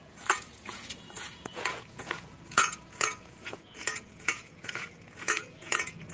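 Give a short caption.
Metal kitchenware clinking against a bowl.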